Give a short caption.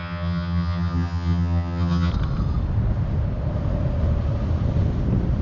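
Steady low rumble of a vehicle driving, with road and wind noise.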